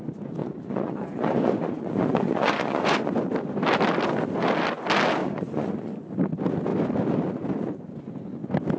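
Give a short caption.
Wind buffeting the phone's microphone: a loud, rumbling rush that swells and eases in gusts.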